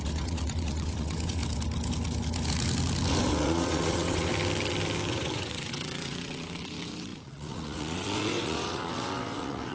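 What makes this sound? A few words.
dragster engine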